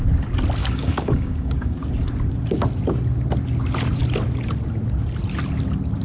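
Small waves lapping and slapping against a plastic kayak hull in short, irregular splashes, over a low steady hum, with brief hissy gusts of wind or spray.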